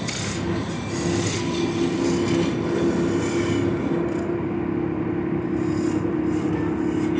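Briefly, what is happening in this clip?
Wood lathe running with a steady hum while a tool scrapes against the spinning wood, with brief lulls when the cut eases off.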